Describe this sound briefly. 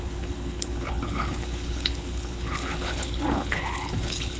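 Hot vegetable oil sizzling and crackling around fried pies in a cast-iron skillet.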